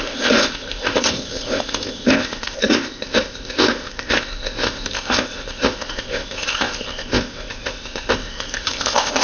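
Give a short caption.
Close-up crunching and chewing of frozen chunks of coloured shaved ice.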